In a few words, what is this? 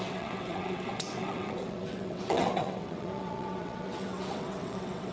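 vending machine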